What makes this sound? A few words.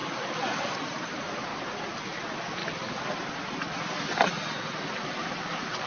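ambience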